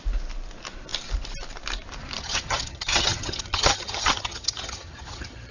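Foil wrapper of a Panini Prizm baseball card pack crinkling and tearing as gloved hands rip it open, a run of quiet, irregular crackles and rustles.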